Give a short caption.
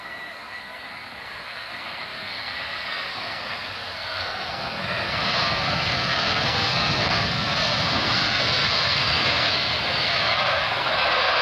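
Jet engines of an arriving Airbus A320-214.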